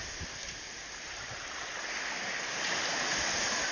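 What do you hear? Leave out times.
Small waves breaking and washing up onto a sandy beach.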